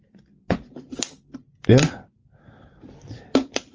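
Thin plastic water bottle crinkling with a few sharp crackles about a second in and again near the end.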